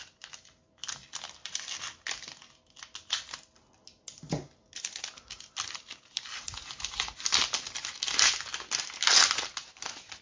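Foil wrapper of a trading-card pack crinkling as it is handled and torn open, in irregular crackles that grow louder in the last few seconds, with a soft knock about halfway through.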